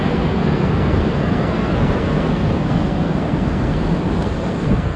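Ocean surf breaking and washing over a rocky shore below, a steady rush of noise, with wind rumbling on the microphone.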